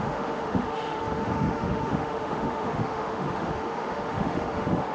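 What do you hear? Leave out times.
Steady vehicle hum and road noise heard from inside the cab.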